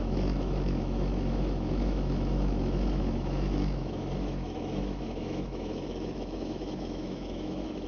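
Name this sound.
jet ski engine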